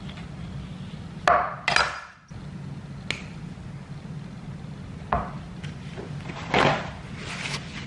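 Chef's knife cutting an avocado in half on a wooden cutting board: a handful of sharp knocks of the blade and fruit against the board, the loudest pair about a second in.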